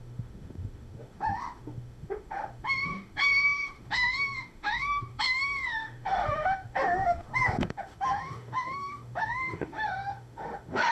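Puppies whining and yipping: a run of short high-pitched cries, each rising and falling in pitch, about two a second, with a sharp click about seven and a half seconds in and a louder cry near the end.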